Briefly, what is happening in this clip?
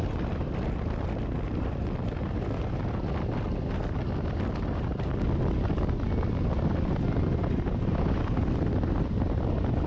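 A KTM 990 Adventure motorcycle riding at highway speed, heard mostly as heavy wind rush on the camera's microphone, with the bike's running underneath.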